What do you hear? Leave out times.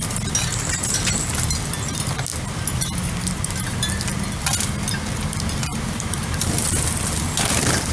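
House sparrows pecking at scattered seed on pavement: many sharp little ticks and clicks with a few short high chirps.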